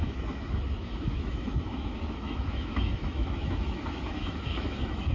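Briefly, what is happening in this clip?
SR U Class steam locomotive approaching in the distance: a low rumble with a few irregular thumps.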